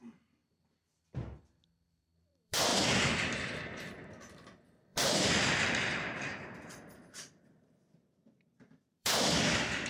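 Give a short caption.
Rifle shots fired one at a time along a high-power rifle match firing line.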